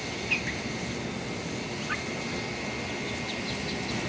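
Muscovy ducklings peeping: a few short, falling high peeps about half a second in and again around two seconds, with fainter ones near the end, over a steady low background noise.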